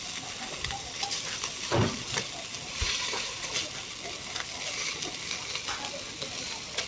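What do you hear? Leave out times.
Burning charcoal under a metal grill grate crackling and hissing faintly, with scattered sharp pops.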